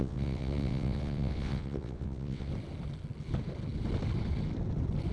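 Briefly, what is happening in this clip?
Wind buffeting the microphone of a camera on a cyclocross bike riding a gravel trail, over tyre rumble, with a few sharp knocks from the bike on bumps.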